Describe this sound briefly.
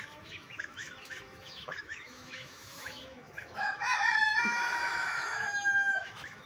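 Small birds chirping in quick, repeated short notes.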